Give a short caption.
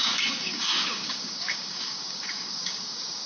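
A steady high insect drone of summer, with scattered short sharp knocks and clacks, about ten of them and irregularly spaced, from poles and frames being handled and set down; faint distant voices under it.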